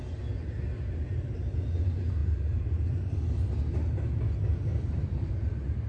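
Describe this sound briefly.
Intermodal freight train's well cars, loaded with double-stacked containers, rolling past close by.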